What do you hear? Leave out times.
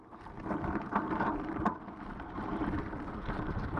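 Mountain bike being ridden on a gravel path, heard from a camera on the rider: steady tyre rumble and crunch with small rattles from the bike, and wind noise on the microphone.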